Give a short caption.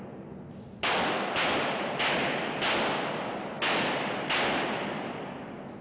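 Handgun shots fired in quick strings of several shots each, about twenty in all.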